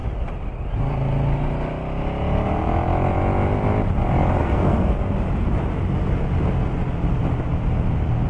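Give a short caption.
2017 KTM Super Duke GT's V-twin engine running under way with steady wind rush.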